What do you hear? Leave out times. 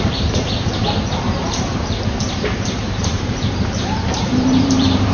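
Small birds chirping over and over in the background, many short high calls, over a steady low hum.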